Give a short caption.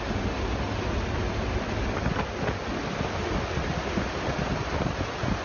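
Loud steady rush of airflow and aircraft noise at the open rear cargo ramp of a transport aircraft in flight, with wind buffeting the microphone.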